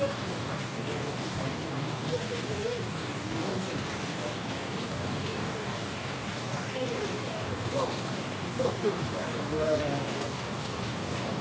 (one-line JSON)
{"title": "Madison St, Flushing, NY, USA - M Train elevated station on Forest Ave", "date": "2022-03-10 10:30:00", "description": "Sounds of rain at the M Train elevated station on Forest Avenue.", "latitude": "40.70", "longitude": "-73.90", "altitude": "29", "timezone": "America/New_York"}